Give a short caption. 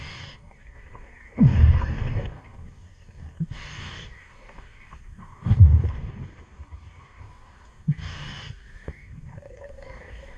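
A diver breathing through a regulator underwater: a short hissing inhale.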